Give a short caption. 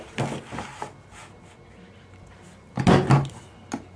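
Stampin' Up! Envelope Punch Board in use.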